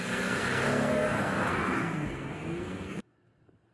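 Jeep Gladiator Mojave pickup's engine revving hard as the truck slides through loose sand, its tyres throwing sand with a broad hiss. The engine note rises near the end and cuts off abruptly about three seconds in, leaving only faint background.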